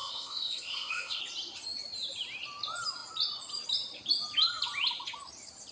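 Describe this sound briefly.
Birds chirping and calling in a busy chorus, short arched chirps repeating again and again, over a steady high-pitched drone.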